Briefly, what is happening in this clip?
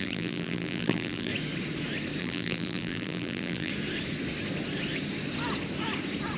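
Steady outdoor ambience.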